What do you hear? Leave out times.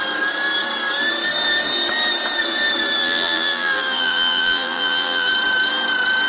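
Small electric countertop meat grinder running steadily while meat is pushed through it with a plunger. Its motor gives a high, steady whine whose pitch sags slightly and comes back up a few times.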